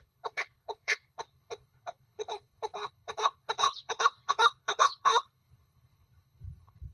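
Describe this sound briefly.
Chukar partridge calling.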